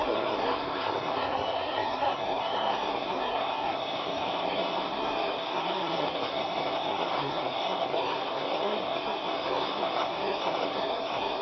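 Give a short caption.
Automatic big-pot polishing machine running: a steady, even hum and whine from its electric motors and spinning polishing wheel.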